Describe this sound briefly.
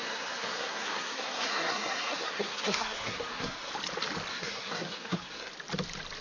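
Water rushing and splashing around a kayak's hull as it moves through a shallow riffle.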